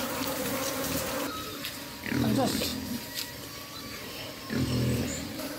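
Two short, low-pitched vocal sounds, about two and a half seconds apart: the first rises and wavers, the second is held briefly. Between them only a faint background.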